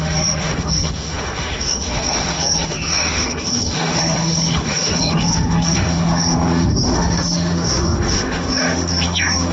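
Insects chirping in dry grassland: a high, rapidly repeated chirp, over a low steady drone that cuts off suddenly near the end.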